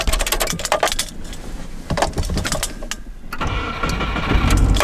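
Car keys jangling and clicking as the key goes into the ignition of a Subaru Forester. About three and a half seconds in, the starter turns over the flat-four engine, which catches and keeps running. The starter now engages after the rusted terminal on its small signal wire was cleaned, curing the no-crank fault.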